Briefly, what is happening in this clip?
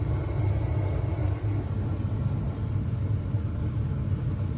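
Bryant gas furnace firing, its burners lit after a new igniter: a steady low rumble of the burner flames and draft inducer.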